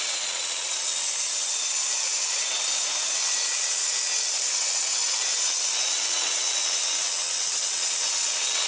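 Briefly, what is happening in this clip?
Electric miter saw starting up.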